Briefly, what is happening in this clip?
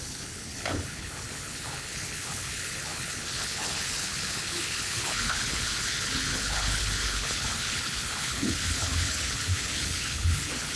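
Thin slices of marbled beef sizzling steadily on a hot flat griddle, with a few light clicks of metal tongs as they are spread out.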